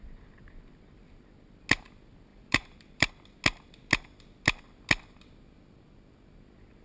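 Paintball marker firing seven sharp shots in quick succession, about half a second apart, starting about one and a half seconds in.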